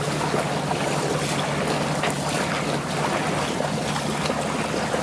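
Sailboat under way at about 4 knots: water swishing steadily along the hull, with wind on the microphone and a steady low hum underneath.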